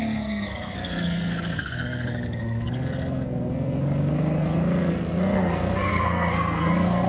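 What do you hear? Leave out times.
Drift cars' engines revving hard, their pitch climbing and falling again and again as the cars slide sideways, with tyres skidding and squealing on the asphalt.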